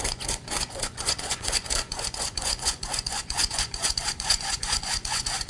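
Hand-operated metal flour sifter being worked, its blades scraping flour and cocoa through the mesh in a fast, even rhythm of about five strokes a second, with a steady high tone over the strokes. It stops shortly before the end.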